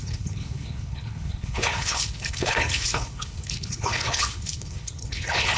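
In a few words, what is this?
splashing water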